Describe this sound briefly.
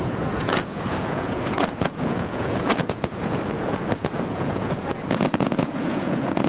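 Fireworks display going off: aerial shells bursting one after another, many sharp bangs in quick succession with no pause.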